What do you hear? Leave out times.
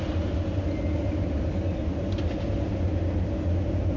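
Motor vehicle heard from on board while driving: a steady engine and road rumble, with a few faint clicks.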